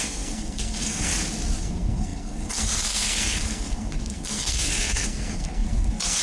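A rake dragging dry fallen leaves across dry grass in repeated rustling strokes, roughly one every second or so, with a longer, louder stroke near the end.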